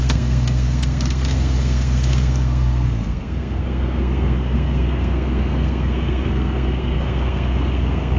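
Kubota's engine running steadily while tall dry reeds and grass crackle and snap against the machine. After about three seconds the crackling stops and the engine runs on at a slightly different tone.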